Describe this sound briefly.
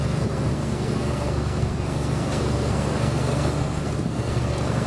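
River boat's engine running steadily, heard from on board.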